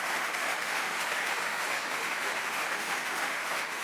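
Studio audience applauding steadily, a sustained round of clapping.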